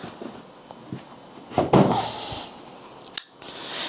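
Cardboard packaging being handled: a single thump about two seconds in as the lifted-off box sleeve is set down, a soft rustle of cardboard after it, and a brief sharp click near the end.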